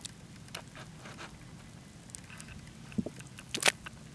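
Mud volcano's crater pool of liquid grey mud, with gas bubbles bursting at the surface in scattered wet pops and plops at irregular times, the loudest cluster near the end.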